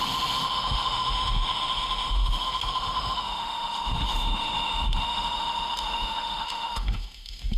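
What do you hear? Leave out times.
Underwater diver-propulsion scooter's electric motor whining steadily, heard underwater.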